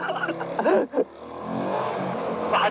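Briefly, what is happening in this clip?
Motorcycle engine accelerating.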